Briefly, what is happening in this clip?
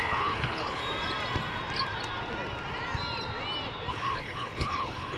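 Indoor volleyball play in a large, echoing hall: sneakers squeak on the court and the ball thuds now and then, under a steady hubbub of many voices.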